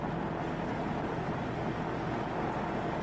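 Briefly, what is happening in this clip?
Diamond DA40's Lycoming IO-360 piston engine idling, a low steady drone in the cabin.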